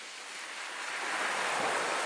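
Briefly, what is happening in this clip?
Small sea waves breaking gently and washing up over a pebble beach.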